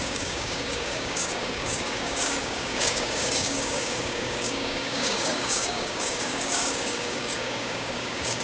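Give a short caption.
Aluminium foil crinkling and crackling in irregular bursts as gloved hands fold it around a toast sandwich, over a steady low mechanical hum.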